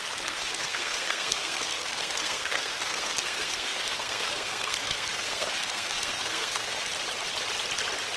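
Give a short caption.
Steady rushing of a running stream, with no breaks or changes.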